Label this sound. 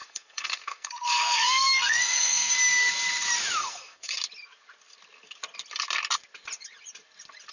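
rotary tool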